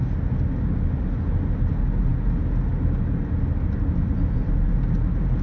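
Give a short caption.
Road noise heard inside a moving car: a steady low rumble of tyres and engine.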